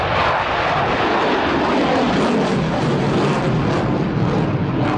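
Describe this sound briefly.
Eurofighter Typhoon's twin Eurojet EJ200 turbofans in a display pass.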